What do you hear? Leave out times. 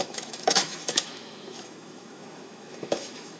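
Eggs being cracked against the rim of a mixing bowl: sharp taps.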